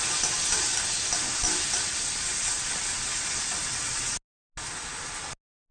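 Chopped tomatoes and onion sizzling steadily in hot oil in a kadhai, stirred with a spatula, with one sharp tap about one and a half seconds in. The sound cuts out briefly twice near the end.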